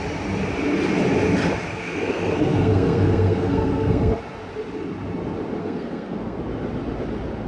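JR East E235-1000 series electric train pulling out past a station platform: wheels and running gear rumble, with the thin whine of its Mitsubishi full-SiC VVVF traction drive. The sound falls away sharply about four seconds in as the last car clears, leaving a fainter rumble as the train moves off.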